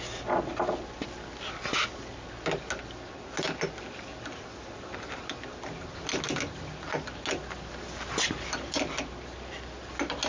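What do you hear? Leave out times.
Irregular sharp metal clicks and taps, some in quick clusters, as a screwdriver and pliers work against a ball screw's metal motor mount and the nut being turned round on it a little at a time.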